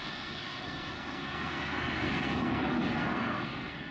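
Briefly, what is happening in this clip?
Dump truck's diesel engine running steadily while its tipper body is raised to unload.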